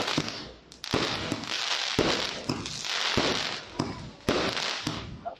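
Lucky Party consumer fireworks going off in a rapid volley: about five loud bangs roughly a second apart, with smaller pops and a dense crackling hiss in between as the stars burst overhead.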